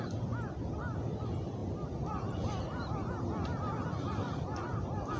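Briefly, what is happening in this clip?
A flock of birds calling without a break.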